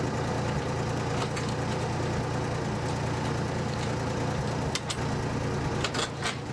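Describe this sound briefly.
An engine idling steadily all the way through.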